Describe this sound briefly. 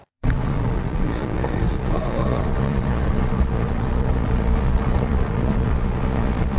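Car driving at highway speed, heard from inside: loud, steady road and wind noise with a low rumble.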